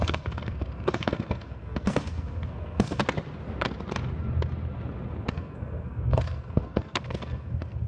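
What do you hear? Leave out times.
Fireworks display.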